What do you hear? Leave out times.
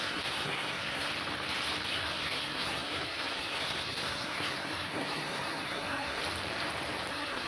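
Diced chicken sizzling steadily in oil in a nonstick frying pan, with a spatula stirring it now and then.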